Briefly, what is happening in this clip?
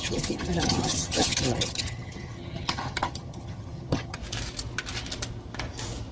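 A pot of rice and red peas in coconut milk bubbling on the stove, with irregular small pops and crackles.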